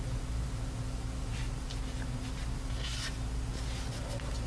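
Pen writing on a paper tracking card, soft and scratchy, with a louder paper rustle about three seconds in as the card is moved, over a faint steady low hum.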